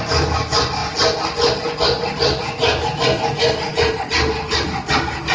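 Hand saw cutting thin plywood in faint, even strokes, about three a second, trimming the overhanging edge of a plywood back panel glued onto a cabinet.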